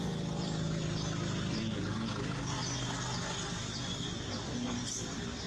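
Outdoor ambience: short, high, falling chirps repeat irregularly about every half second over a low steady hum, with one sharp click about four and a half seconds in.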